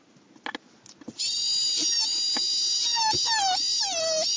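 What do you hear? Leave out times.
Small electric mini drill whining at high speed. Its pitch sags and wavers as the bit bores into the thin wooden speaker box.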